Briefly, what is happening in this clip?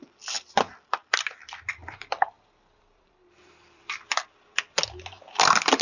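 Hard plastic cracking and crunching under a slowly rolling car tyre.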